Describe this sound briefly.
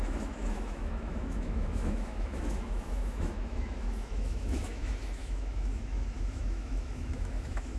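Steady low rumble of a tour bus driving, engine and road noise heard from inside the cabin, with a few brief louder knocks.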